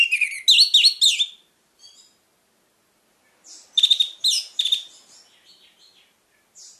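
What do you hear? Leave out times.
Orange-headed thrush singing.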